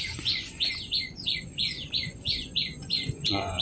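A bird calling a steady series of short, falling chirps, about three a second.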